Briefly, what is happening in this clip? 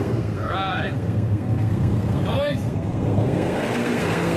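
Subaru Impreza flat-four boxer engines passing one after another at low speed, revving up and down through their exhausts.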